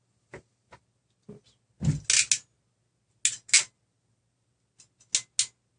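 Small parts and tools being handled on a tabletop: a run of sharp clicks and taps, with a heavier knock about two seconds in.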